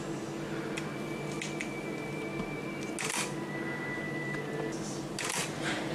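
A few sharp clicks over a steady low hum: two small ticks about one and a half seconds in, then two louder quick double clicks, about three and five seconds in.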